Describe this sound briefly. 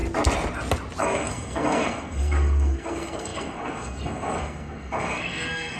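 Beef cattle mooing in a pen.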